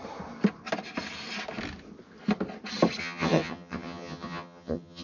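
Starlink cable being fed through a grommeted hole in a cabinet and handled: rubbing and scraping, with several light knocks against the cabinet.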